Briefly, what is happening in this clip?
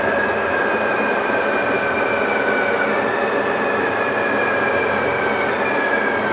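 Interior running noise of a New Taipei Circular Line metro train, heard from inside the car, with a steady high electric motor whine.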